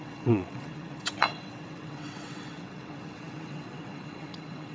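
Two light clinks of a ceramic teapot being handled, about a second in, the second with a short ring, after a brief hummed 'hmm' from the brewer. A steady background hum runs under it all.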